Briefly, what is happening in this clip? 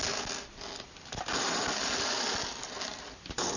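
Loose plastic building bricks clattering onto a wooden tabletop as they are tipped out of bags and spread by hand.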